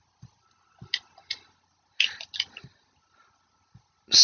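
A pause in the talk filled with a few faint, scattered clicks, then a short loud hiss near the end just before speech resumes.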